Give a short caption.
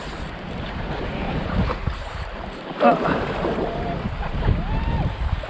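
Wind buffeting the microphone over the rush of river current.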